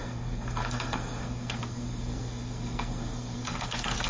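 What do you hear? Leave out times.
Typing on a computer keyboard: a few scattered keystrokes.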